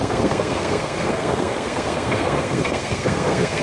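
Loaded container barge passing close along the canal bank: a dense, uneven rumble and churning of its bow wave surging against the shore. A few faint squeaks come in the second half.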